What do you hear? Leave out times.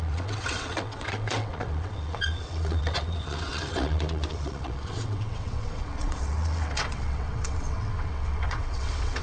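Scattered sharp plastic clicks and knocks as an HP inkjet ink cartridge is handled and fitted back into the printer's cartridge bay, over a steady low hum.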